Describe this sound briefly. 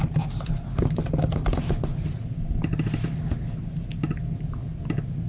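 Typing on a computer keyboard.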